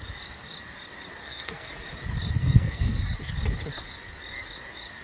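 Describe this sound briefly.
Insects chirring steadily in the bush, a faint pulsing high trill.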